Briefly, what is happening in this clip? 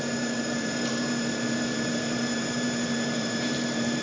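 Haas Mini Mill CNC machining a steel block under flood coolant: the spindle and cutter run steadily, a constant hum with several fixed tones over the hiss of coolant and cutting.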